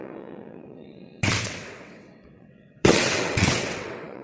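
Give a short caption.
Aerial firework bursts overhead: five loud booms, each trailing off in a long echoing decay.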